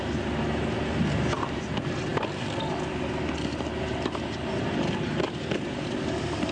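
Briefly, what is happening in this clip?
Tennis rally on a hard court.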